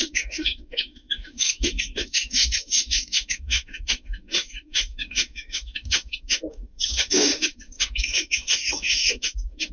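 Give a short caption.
Close-miked chewing and mouth sounds of a person eating rice, curry and fried prawns by hand: a dense run of quick, crisp, wet clicks.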